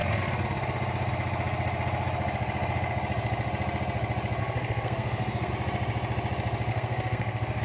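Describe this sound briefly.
Bored-up Honda Grand single-cylinder four-stroke engine, fitted with a 52 mm piston and a performance camshaft, idling steadily.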